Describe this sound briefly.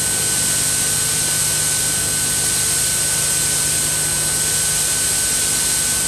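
Steady hiss with a low hum and faint steady tones and no distinct events: the background noise of an old videotape soundtrack between narrated lines.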